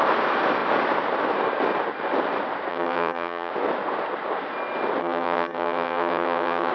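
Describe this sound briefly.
Electric motor and propeller of an E-flite Apprentice STS model plane running under power, heard from a camera on board.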